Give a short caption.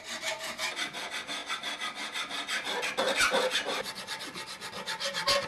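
Hacksaw cutting a steel spear shaft held in a bench vise: quick, even back-and-forth strokes of the blade rasping on the metal.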